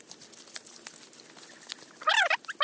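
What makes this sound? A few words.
animal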